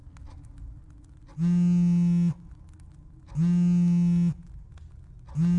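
Cell phone call signal: three identical steady buzzing tones, about a second each and two seconds apart.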